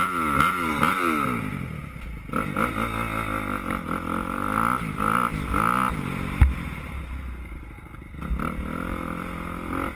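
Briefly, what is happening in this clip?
Suzuki 250 motocross bike's engine revving hard and dropping back again and again as it is ridden round a dirt track, its pitch rising through each gear and falling between. Wind buffets the helmet-mounted microphone, with occasional knocks from bumps.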